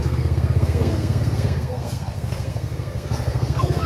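A small engine idling steadily close by, a low, rapid, even putter that does not change.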